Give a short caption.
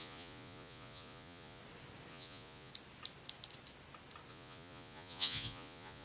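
Scattered light clicks and taps of hands handling a battery's wire lead and a small hand tool.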